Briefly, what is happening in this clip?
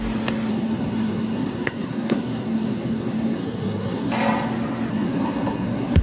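TIG welding arc on steel rod, a steady electric buzz and hiss, with several sharp clicks.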